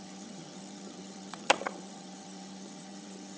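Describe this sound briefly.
A model goods train behind a Märklin BR 44 steam locomotive running past on the layout: the locomotive's electric motor gives a steady hum with overtones, and the wheels click over rail joints in quick clusters.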